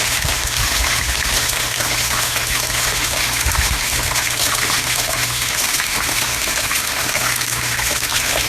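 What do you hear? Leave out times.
Water trickling steadily into a garden pond.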